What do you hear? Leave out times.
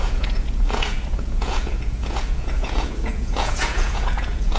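Close-up crunching and chewing of a chicken Cobb salad's crisp lettuce leaves with ranch dressing: many short crisp crunches scattered throughout.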